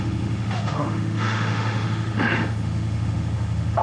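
Steady low electrical hum from switched-on guitar amplifiers and PA, with a few brief soft noises of people moving and breathing near the microphone.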